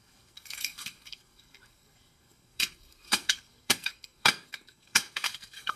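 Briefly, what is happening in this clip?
Steel bar driven down into a catalytic converter to knock out its ceramic honeycomb: a run of sharp, ringing metal clanks.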